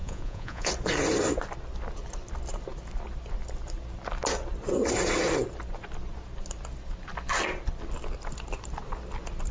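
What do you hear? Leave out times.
A person eating spicy cold noodles close to the microphone: wet chewing smacks and clicks throughout.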